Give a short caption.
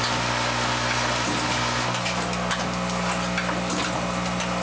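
Automated rotary-indexing assembly machine running, with its vibratory feeder bowls: a steady low hum under a dense, fine crackling rattle of small parts.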